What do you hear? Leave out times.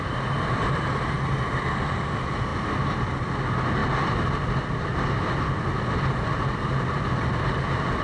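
Motorbike riding along: a steady low engine hum under wind and road noise.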